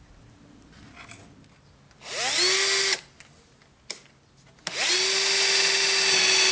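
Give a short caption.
Cordless drill-driver driving screws into wooden formwork boards.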